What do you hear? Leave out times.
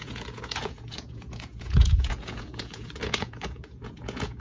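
Hands unpacking packaging: plastic sleeves and bubble wrap crinkling, small cardboard boxes rustling and scraping.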